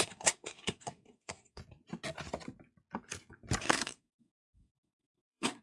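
Crinkling, crackling and tearing of packaging as a sealed booster box of trading card packs is opened and handled: a run of sharp crackles and rustles, a longer tearing sound just before four seconds in, then a short quiet and one last click near the end.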